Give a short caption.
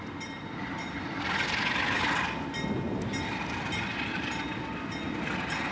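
Alco RS32 diesel locomotive's V12 engine running as it pulls a boxcar at low speed.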